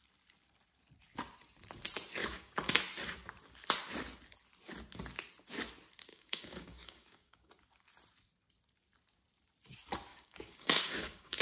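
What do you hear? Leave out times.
A large lump of thick slime being kneaded, pressed and stretched by hand, giving dense crackling, clicking and tearing noises in three spells with two short pauses between them.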